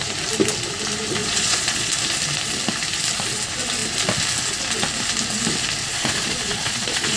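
Sliced onions and potato cubes frying in hot oil in a kadhai: a steady sizzle with scattered crackles and pops.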